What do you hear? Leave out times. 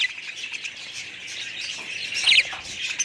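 A flock of caged budgerigars chattering: a dense, unbroken stream of rapid high chirps and warbles.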